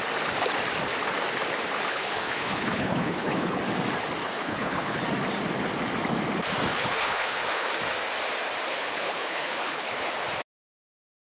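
River water rushing over rocks, a steady noise whose tone shifts a couple of times, stopping abruptly near the end.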